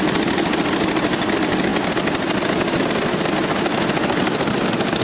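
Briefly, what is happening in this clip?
Hama's giant wooden noria waterwheels turning in the river, a steady, even rushing and rattling noise of the timber wheel working and water pouring off it.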